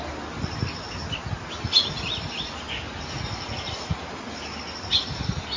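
Small birds chirping, with short pulsed trills repeating every second or two, over an irregular low rumble on the microphone.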